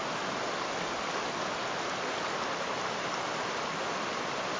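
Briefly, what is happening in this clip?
A small mountain stream splashing over a rocky step into a shallow pool: a steady rush of falling water.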